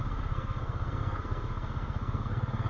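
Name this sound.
engine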